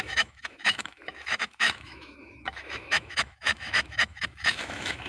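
Rubber-tapping knife shaving a thin strip of bark along the tapping cut of a rubber tree, in quick short strokes of about three a second, with a brief pause a little before halfway.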